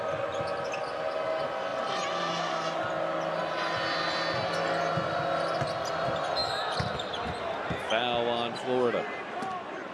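Arena crowd noise during a basketball game, with a basketball bouncing on the court in a few sharp strikes. A voice is heard briefly near the end.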